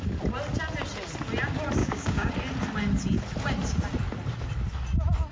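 Hoofbeats of a cross-country event horse galloping out of a water jump onto turf, as dull irregular thuds that are loudest about five seconds in as it passes close. A distant voice talks underneath.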